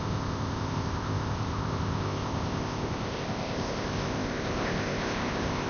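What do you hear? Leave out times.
Heavy surf.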